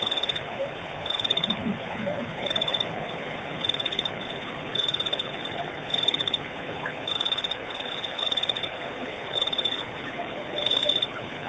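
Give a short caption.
Night insect chorus.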